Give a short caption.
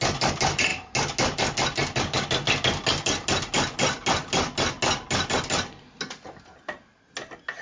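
Hammer tapping a disc of 1.2 mm copper sheet round a former held in a vise, working a flange onto a boiler end plate; the copper is still a bit hard. Scattered taps.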